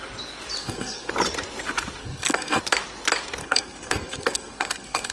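Brick axe chipping hard lime mortar off reclaimed glazed bricks: a run of sharp, ringing knocks about three a second, starting about two seconds in, with fainter clinks of brick before it.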